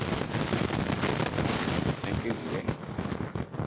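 A dense run of sharp crackles and pops, loud over faint speech, thinning out a little past two seconds in.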